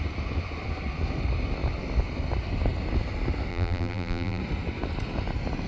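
A model train running along its track, heard from a camera riding on it: a steady low rumble of the motor and wheels, with faint clicks of the wheels over rail joints.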